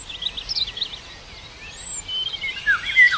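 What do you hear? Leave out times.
Small songbirds calling in woodland: many short, sharp down-slurred chirps.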